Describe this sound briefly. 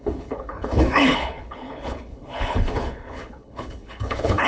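A climber straining on wooden ceiling beams.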